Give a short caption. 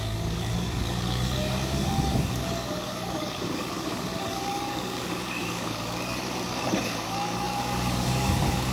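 Kubota M6040SU tractor's four-cylinder diesel engine running under load while it pulls a rotary tiller through the mud of a flooded rice field. The engine note rises and falls unevenly as it works.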